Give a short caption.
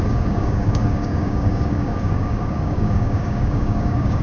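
DR3000 diesel multiple unit running at speed, heard from inside the carriage: a steady low rumble of wheels on rail with a constant hum.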